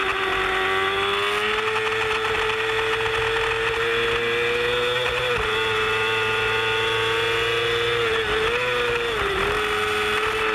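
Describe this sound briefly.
Yamaha YZF-R6 inline-four engine running hard at high revs, heard from a camera mounted on the bike.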